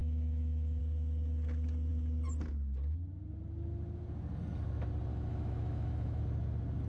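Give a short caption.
Truck engine under load during a winch recovery of a pickup stuck in sand.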